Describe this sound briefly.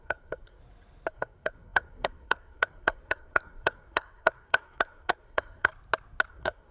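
Wooden baton striking the spine of a knife set into a wooden billet, chipping away material to rough out a mallet's handle.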